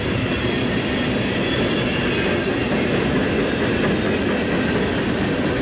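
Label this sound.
freight train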